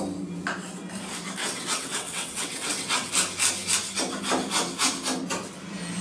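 Folding knife blade whittling a wooden block: quick repeated scraping shaving strokes, about three a second, strongest in the middle.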